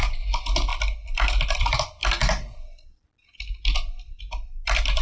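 Typing on a computer keyboard in several quick bursts of key clicks, with short pauses between them.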